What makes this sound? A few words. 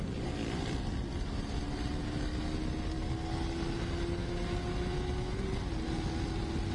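motorcycle engine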